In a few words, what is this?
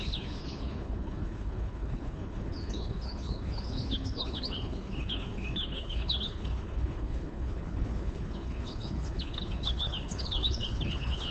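bird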